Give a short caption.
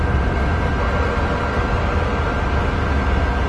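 Automatic ramen cooking machine running under a bowl of boiling ramen: a steady hum with a constant high whine and a low rumble.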